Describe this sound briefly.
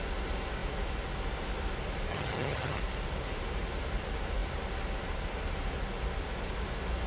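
Boeing 777F flight deck noise in flight just after takeoff: a steady rush of airflow over the aircraft with the engines droning underneath, heavy in the low end, and a faint steady whine.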